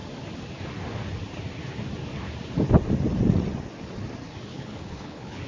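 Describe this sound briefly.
Wind buffeting the microphone in irregular gusts over a steady hiss of wind and sea waves.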